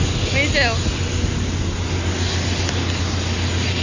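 Steady aircraft engine noise: a broad rush over a low hum, with a thin high whine held throughout. A voice is heard briefly about half a second in.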